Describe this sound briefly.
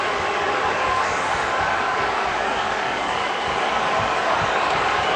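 Large arena crowd cheering and shouting in a dense, steady wash of voices, with scattered low thumps.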